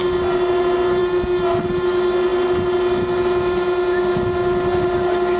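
Steady machine drone holding one constant pitch, with scattered knocks underneath.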